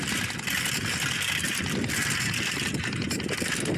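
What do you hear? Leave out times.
A vehicle travelling along a rough unpaved dirt road: a steady, dense rumble and rattle.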